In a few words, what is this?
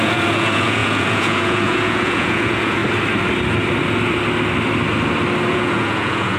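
truck engine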